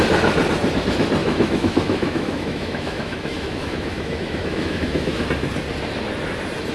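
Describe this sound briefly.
Covered hopper cars of a freight grain train rolling past: a steady rumble of steel wheels on rail with a rapid clickety-clack over the rail joints, swelling and easing as the cars go by.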